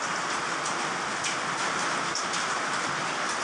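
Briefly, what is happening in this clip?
Heavy rain pouring steadily.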